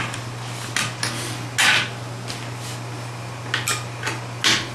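About five sharp clicks and light knocks as the rifle's handguard screws and parts are handled, the loudest near two seconds in and just before the end, over a steady low hum.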